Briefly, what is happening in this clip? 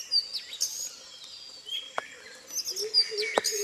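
Several wild birds calling at once: repeated short chirps and falling whistled notes, overlapping in phrases.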